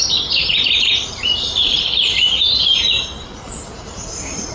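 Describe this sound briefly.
Repeated high-pitched animal calls, wild birds or cicadas.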